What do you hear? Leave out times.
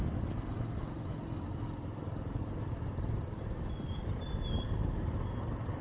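Steady low rumble of a car's engine and tyre noise on the road while driving, heard from inside the car.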